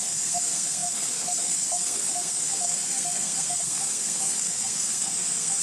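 Outdoor ambience: a steady high-pitched insect drone, with a short low note repeated about two or three times a second that fades out partway through.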